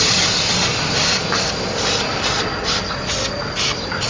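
Aerosol can of conformal coating spraying onto an induction cooker's circuit board: a steady hiss at first, then a series of short puffs about twice a second.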